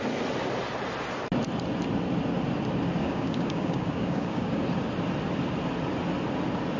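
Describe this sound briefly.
Snowplow trucks passing, their engines running and steel blades scraping over the snowy highway in a steady, loud rumble.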